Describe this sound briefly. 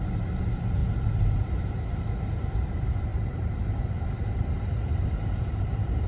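Steady low rumble of a car driving, engine and road noise heard from inside the cabin, swelling briefly a few times.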